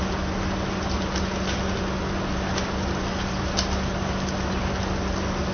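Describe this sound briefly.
Rain falling on a wet wooden deck and its puddles: a steady patter with scattered sharp drop ticks, over a steady low hum.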